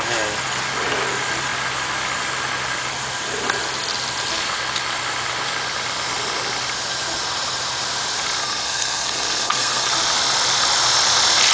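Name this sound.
insects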